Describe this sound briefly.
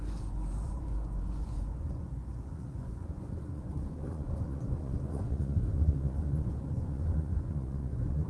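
Low, steady rumble of a car driving slowly, engine and tyres heard from inside the cabin.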